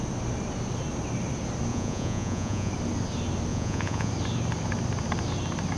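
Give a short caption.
Swamp insects trilling: a steady, high-pitched, faint chorus.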